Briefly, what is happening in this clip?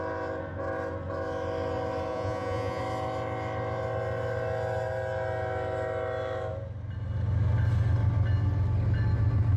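Diesel freight locomotive's air horn sounding as the train approaches a grade crossing, growing louder as it nears. It gives a long blast, breaks briefly.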